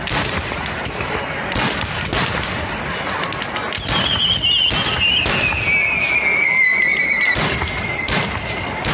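Firework shells bursting in quick succession, about one bang a second. Through the middle a long wavering whistle falls slowly in pitch.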